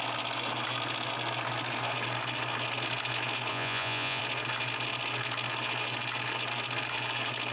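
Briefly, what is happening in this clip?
West Capper bottle-cap crimping machine running: a steady low motor hum under a constant loud hiss.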